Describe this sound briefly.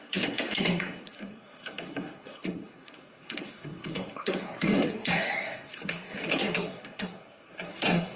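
Irregular metal clinks, clicks and rattles of hydraulic hose fittings being handled and fitted against the steel hydraulic tubes of a John Deere 1025R front loader.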